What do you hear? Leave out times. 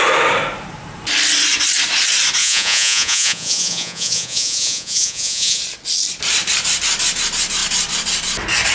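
Sandpaper rubbed by hand along the steel saw-back teeth of a survival knife blade.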